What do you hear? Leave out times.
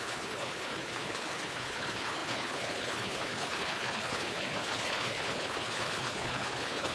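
Frateschi HO-scale model freight trains rolling along the track, a steady rushing hiss of small metal wheels on rails.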